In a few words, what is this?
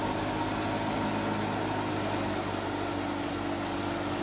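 wheat thresher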